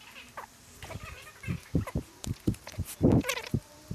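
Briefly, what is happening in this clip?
Steel clutch plates of a mechanical limited-slip differential being lifted off and restacked by hand: a run of metallic clinks and scrapes.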